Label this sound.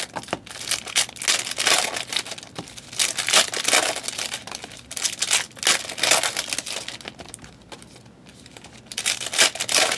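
card pack wrapper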